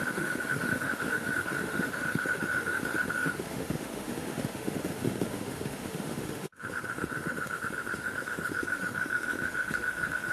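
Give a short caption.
Heavy rain, a dense steady noise.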